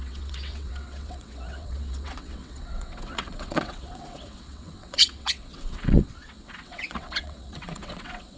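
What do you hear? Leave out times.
Mynas feeding at a bird table: a scattering of sharp taps and clicks of beaks and feet on the plates and concrete, over soft repeated bird calls.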